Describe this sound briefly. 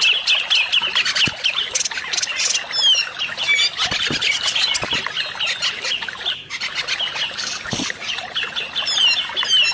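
Bird-lure recording of grey-cheeked bulbuls (cucak jenggot): a dense run of rapid, overlapping chirps and harsh chattering calls that never pauses, over a steady trickle of running water.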